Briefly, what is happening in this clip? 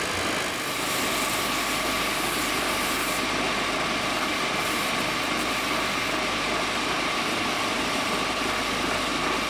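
Motor-driven wood lathe running steadily as it spins a turned wooden flower stand.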